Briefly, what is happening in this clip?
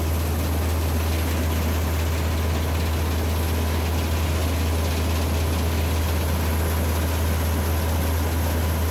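John Deere 1188 combine harvester's diesel engine running steadily, with a constant low hum.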